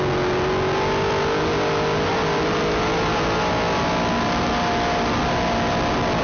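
V8 engine of a dirt modified race car, heard from inside the cockpit, running hard on track. Its pitch rises slowly through the middle and drops back a little near the end. The sound is loud and saturated.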